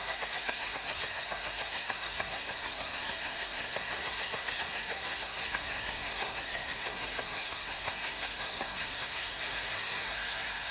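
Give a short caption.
Stuart Turner No1 vertical single-cylinder steam engine running on compressed air: a rapid, even chuffing of exhaust beats with a steady air hiss.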